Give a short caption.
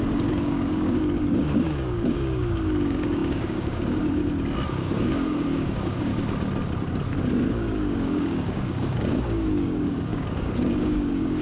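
Two-stroke dirt bike engine being ridden, revving up and falling back over and over as the throttle opens and closes.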